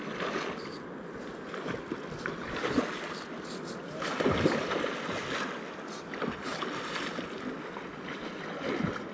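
Rushing river water, with several louder swells of splashing water.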